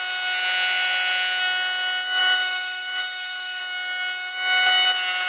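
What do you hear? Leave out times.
Woodworking jointer running with a steady high whine, with the rougher noise of a board being fed over the cutter head.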